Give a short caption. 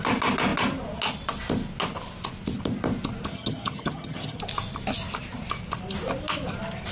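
Pestle pounding whole dry spices and bay leaves in a green stone mortar.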